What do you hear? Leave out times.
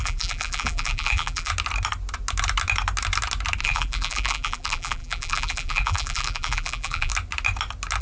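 Continuous typing on a GK64X mechanical keyboard with factory-lubed Gateron Cap Gold Yellow linear switches, SA-profile keycaps and a foam-dampened aluminium case, set on felt fabric.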